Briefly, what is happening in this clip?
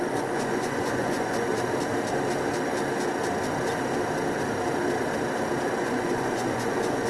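Loud steady noise with a constant hum and faint regular ticking, no clear event.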